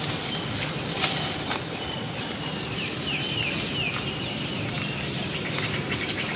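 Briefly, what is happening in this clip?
Outdoor natural ambience.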